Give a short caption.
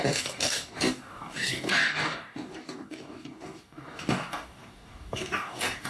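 Small wooden boxes knocking and clattering on a tabletop as a parrot pushes and pokes at them, in a run of irregular sharp knocks.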